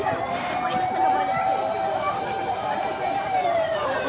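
Fire truck siren wailing: one long steady tone that falls in pitch near the end, over background voices.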